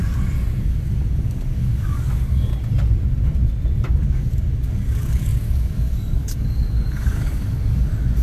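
Steady low road and engine rumble heard inside a moving car's cabin, with a few faint ticks.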